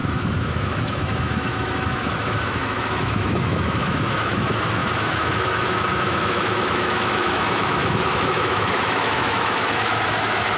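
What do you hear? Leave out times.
Kirloskar tractor diesel engine running steadily under load through a homemade jugaad silencer while pulling a cultivator.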